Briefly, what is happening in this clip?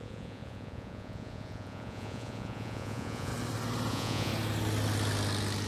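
Vehicle driving on a wet, rain-soaked highway, heard from inside the cabin: a steady low engine and road drone.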